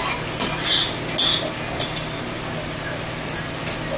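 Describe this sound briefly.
Close-up eating sounds: chewing and lip smacking, with a fork now and then clinking against a ceramic bowl in a few sharp ticks. A low steady hum runs underneath.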